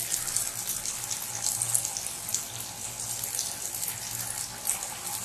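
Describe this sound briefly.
Jalebi batter frying in hot oil in a shallow pan: a steady sizzle dense with fine crackles as the spirals bubble.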